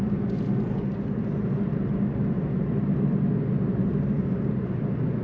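Steady engine and road noise inside the cabin of a Suzuki Swift Sport ZC33S, its 1.4-litre turbocharged four-cylinder running at an even speed.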